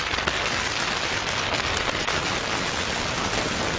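Steady rushing hiss of wind blowing over a body-worn camera's microphone through the open window of a moving car, with road noise underneath.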